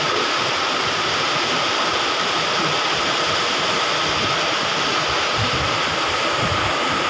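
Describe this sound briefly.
Muddy floodwater rushing steadily across a road: a river in spate after heavy rain.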